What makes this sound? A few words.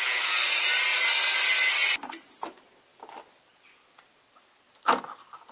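angle grinder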